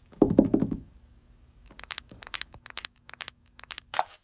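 A cluster of dull knocks about half a second in, followed by a quick run of sharp clicks and ticks, and a short scraping burst near the end.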